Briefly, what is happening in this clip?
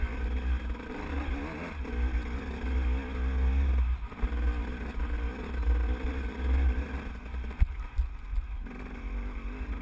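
Enduro dirt bike engine running under load and revving up and down as it climbs a rocky trail, with occasional sharp knocks from the bike over rocks. A heavy low rumble runs underneath.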